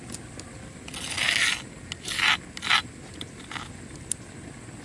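A metal spoon scraping a few times as it moves pounded paste out of a stone mortar onto a ceramic plate. The strokes are faint and short and fall between about one and three seconds in.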